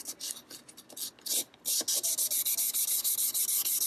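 Sandpaper on a rubber block rubbing back and forth on the steel blade of a straight razor, scrubbing grime off the blade up against the spine. A few scattered strokes, then from about two seconds in a fast, steady run of short strokes.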